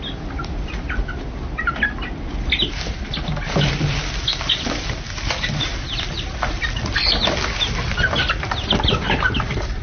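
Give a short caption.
A flock of about twenty young chicks peeping and chirping in straw bedding.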